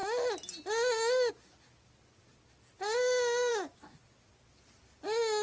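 Baby cooing and babbling: four drawn-out, high vowel-like sounds with short quiet gaps between them. The longest comes near the end, lasts about a second and a half and wavers up and down in pitch.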